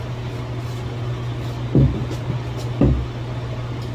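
Two dull thumps about a second apart, the second near the middle of the stretch, over a steady low hum.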